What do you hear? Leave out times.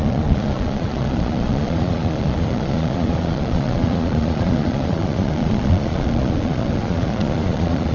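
Rushing river water, a steady unbroken noise.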